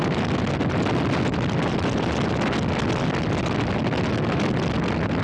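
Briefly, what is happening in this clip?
Loud, steady wind rush buffeting the microphone of a phone filming from a moving motorcycle, with the bike's road noise underneath.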